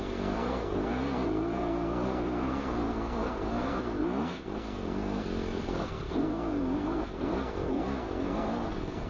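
Dirt bike engine, heard from the rider's helmet camera, revving up and down again and again as the throttle is worked over a rough trail.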